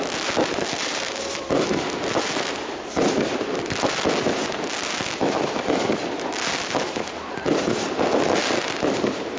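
Consumer aerial fireworks going off in a rapid barrage: launches and shell bursts follow one another every second or so over continuous crackling.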